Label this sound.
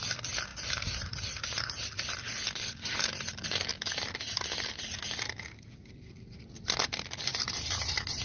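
spray can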